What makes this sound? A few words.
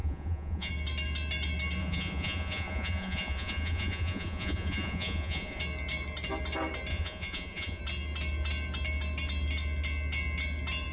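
crossing bell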